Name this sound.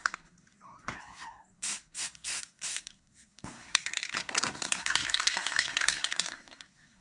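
spray paint can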